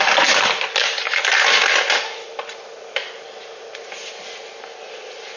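Crinkly rustling of a cloth or wipe and its packet being handled for about two seconds, then a couple of faint taps, over a faint steady hum.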